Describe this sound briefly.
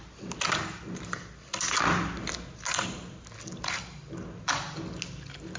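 Hands squeezing and pressing clear slime mixed with foam beads and gel in a glass bowl: wet squelches with sharp pops and clicks at irregular intervals.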